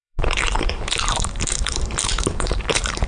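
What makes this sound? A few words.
crunching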